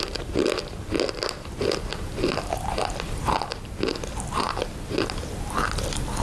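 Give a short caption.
Crunching into a microphone held close to the mouth as hard, brittle white sticks are bitten off and chewed.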